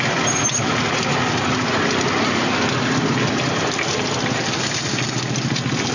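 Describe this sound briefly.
Two eggs frying on a hot iron griddle, sizzling steadily with fine crackles.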